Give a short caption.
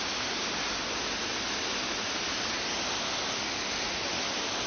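Mountain torrent rushing and falling through a narrow rock gorge: loud, steady white water.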